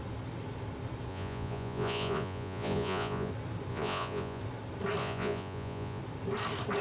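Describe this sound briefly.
Ratchet and socket tightening a new electric water heater element.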